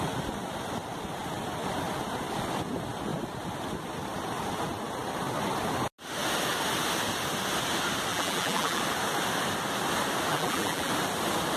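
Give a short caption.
Waterfall: a river pouring over rock ledges, a steady full rush of water.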